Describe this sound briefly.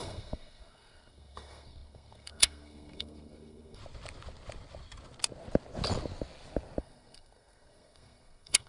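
Baitcasting rod and reel being worked from a kayak.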